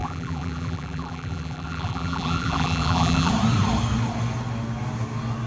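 California Highway Patrol car's siren in yelp mode, a fast rise-and-fall wail that grows loudest about two and a half to three and a half seconds in as the cruiser passes, over a steady low hum.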